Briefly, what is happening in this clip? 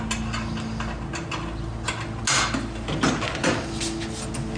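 Aluminum cart frame and balloon wheels being set down and shifted on a plywood bench: scattered knocks and clunks.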